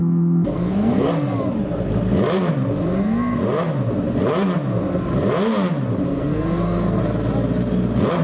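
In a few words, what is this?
motorcycle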